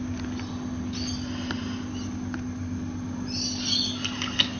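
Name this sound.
cat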